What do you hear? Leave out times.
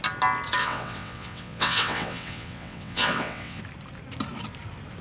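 Metal spatula scraping and clanging against a metal wok as stingray pieces are stir-fried, about five ringing strikes.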